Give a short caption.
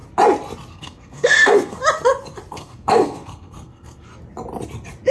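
French bulldog play-barking at another dog.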